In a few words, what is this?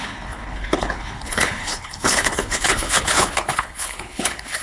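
scraping tool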